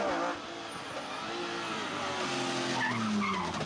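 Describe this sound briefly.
Rally car engine under hard acceleration.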